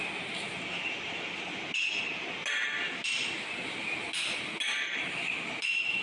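Hammer striking metal, about seven irregular blows with a ringing clink, as steel power-loom frame parts are fitted together.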